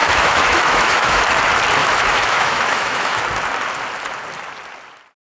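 Theatre audience applauding, a dense patter of many hands clapping, fading away steadily and cut to silence near the end.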